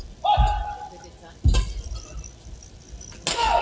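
Badminton rally: two racket strikes on the shuttlecock about 1.7 seconds apart. Shoe squeaks on the court floor come about half a second in and again with the second strike.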